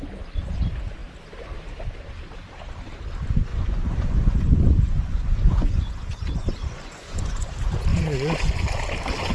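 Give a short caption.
Wind buffeting the microphone on an open fishing boat, a gusting low rumble that is strongest in the latter part, with water lapping at the hull. A few sharp clicks from the rod and reel come as a lure is cast and reeled in.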